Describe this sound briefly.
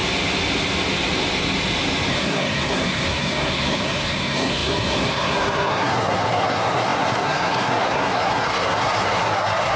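Four-engine turboprop aircraft (C-130 Hercules) running steadily in a series of shots.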